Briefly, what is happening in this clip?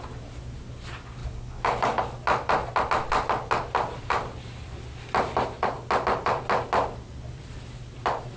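Chalk writing on a blackboard: bursts of quick sharp taps and clicks as each symbol is written, separated by short pauses.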